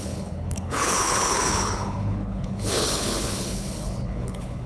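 A man breathing slowly and deeply through the nose: two long, hissy breaths about two seconds apart.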